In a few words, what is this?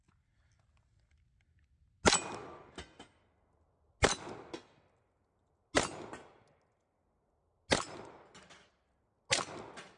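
pistol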